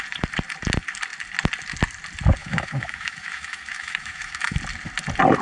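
Underwater crackling: scattered faint clicks and snaps, with a louder rustling noise near the end.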